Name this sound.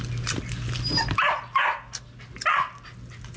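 dog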